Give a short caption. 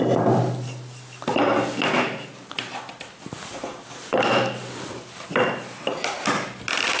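Wooden blocks and round wooden eccentric cam clamps knocked down onto and slid across a plywood workbench top with dog holes, as the cams are turned to lock a workpiece: about seven sharp wooden knocks, with rubbing and scraping of wood on wood between them.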